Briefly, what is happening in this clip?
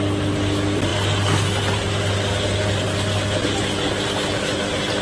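Steady mechanical hum of aquarium pumps and filtration equipment: a low drone with a few fainter steady tones above it and a soft hiss.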